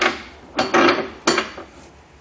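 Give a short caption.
Steel hardware and fifth-wheel base-rail parts clinking and clanking against each other.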